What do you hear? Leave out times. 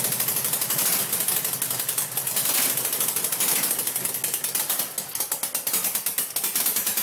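Harley-Davidson Panhead V-twin engine on a custom chopper running loud.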